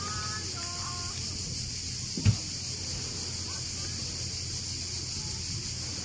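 Steady high-pitched buzzing of a cicada chorus in the pine trees. Faint voices are heard in the first second or so, and a single knock comes about two and a half seconds in.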